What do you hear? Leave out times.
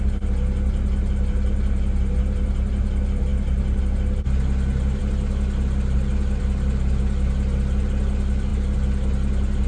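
BMW 335i's N54 twin-turbo straight-six idling steadily, left running to hold battery voltage up during module coding.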